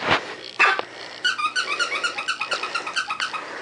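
Five-week-old husky puppy whining in a quick run of short, high squeaks, about five or six a second, starting about one and a half seconds in.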